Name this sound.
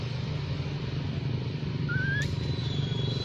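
monkey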